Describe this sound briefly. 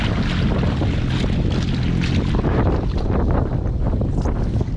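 Jet ski running slowly in gear, with water rushing and splashing along the side of the hull where a barracuda is held in the flow to revive it. Steady throughout.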